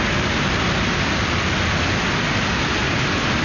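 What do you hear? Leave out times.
A long carpet of red string firecrackers going off in one unbroken, dense crackle of bangs, loud and steady throughout.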